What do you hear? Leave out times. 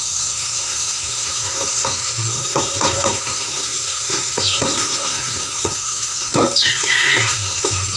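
Blended chili paste (sambal) sizzling as it fries in an aluminium wok, while a metal spoon stirs it, with scattered clicks and scrapes of the spoon against the pan.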